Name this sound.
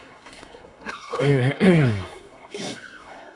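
animal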